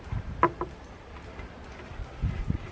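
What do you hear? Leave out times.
Wood stain being stirred in its tin.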